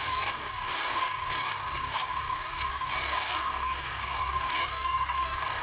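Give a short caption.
Old cine film projector running: a steady mechanical whir with a fast fine clatter and a thin steady whine over it, starting abruptly.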